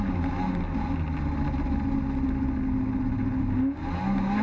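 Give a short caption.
Snowmobile engine running while riding.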